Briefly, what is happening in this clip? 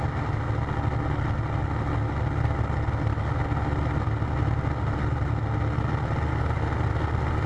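Light aircraft's engine and propeller droning steadily in flight, with rushing wind noise over the cockpit.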